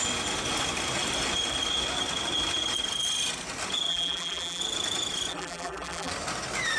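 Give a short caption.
Metal lathe turning a steel shaft, the cutting tool squealing in a steady high-pitched tone as it cuts, over the noise of the running machine.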